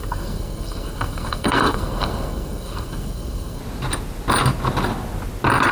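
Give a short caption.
Parts of a disassembled hand-held circular saw being handled on a wooden workbench: scattered clicks and knocks of metal and plastic housings.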